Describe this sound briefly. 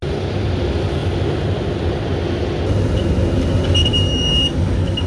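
Steady low drone of a firefighting airplane's engine and airflow, heard from on board, broken by two brief dropouts.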